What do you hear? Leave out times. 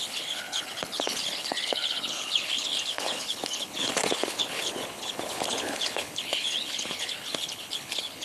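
Mistle thrush nestlings begging in the nest: a steady high-pitched chorus of calls, broken by short runs of fast ticking and a few sharp knocks.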